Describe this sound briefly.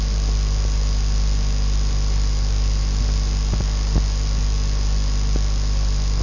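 Steady low electrical hum under an even hiss, with a couple of thin high whines: the noise floor of an old recording with no programme sound.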